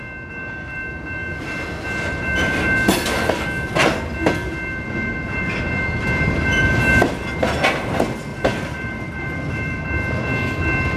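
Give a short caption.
Freight train wheels rolling over old, poorly maintained jointed track close by: a continuous rumble of steel wheels on rail, broken by sharp clanks, often in pairs or quick clusters, as each wheel set passes over the bolted rail joint. The joint is pushed down into the mud under each load. A steady high ringing tone runs beneath the rumble.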